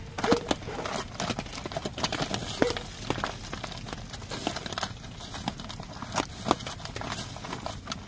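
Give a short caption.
Irregular crackling and rustling with many small, uneven clicks.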